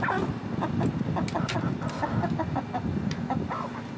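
Golden Comet hens clucking in short, scattered calls, mixed with light clicks and rustles.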